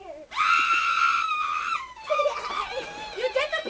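A shrill, high-pitched scream held steady for about a second and a half, followed by voices and laughter.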